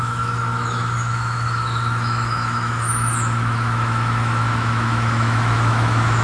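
A steady low mechanical hum, with a few faint high chirps over it.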